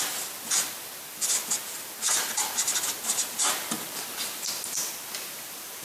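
Felt-tip marker pen writing on paper: faint, short scratchy strokes coming in quick groups as the words are written.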